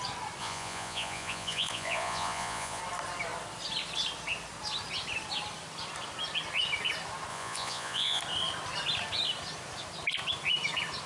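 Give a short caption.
Red-whiskered bulbuls calling and singing in short, sharp phrases.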